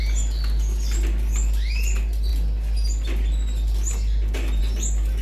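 Canary nestlings begging while being hand-fed: thin, high, repeated cheeps, about two a second, over a steady low hum.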